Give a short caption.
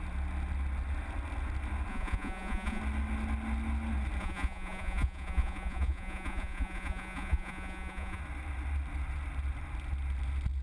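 Citroën Saxo VTS's 1.6-litre 16-valve four-cylinder engine heard from inside the cabin over a heavy low rumble.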